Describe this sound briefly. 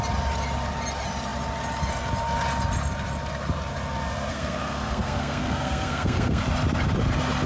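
A John Deere tractor of about 80 hp runs steadily, pulling a six-row no-till planter, with a thin steady high whine over the engine hum.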